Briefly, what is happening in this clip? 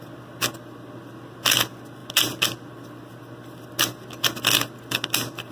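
A cheap stickerless 3x3 puzzle cube, dry out of the box, being turned fast in a solve: quick flurries of plastic clicks and clacks from the layers turning, broken by short pauses.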